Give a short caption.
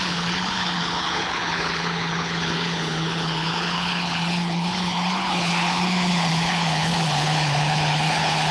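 Super stock pulling tractor's turbocharged diesel engine running flat out under load as it pulls the sled.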